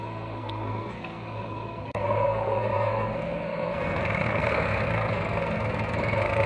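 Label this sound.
diesel engine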